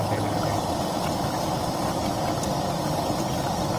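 Camp stove burner running under a steaming pot of stew, a steady rushing noise with no breaks.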